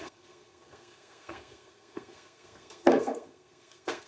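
Kitchen handling noises: a few faint knocks, a louder thump about three seconds in, and a sharp click near the end.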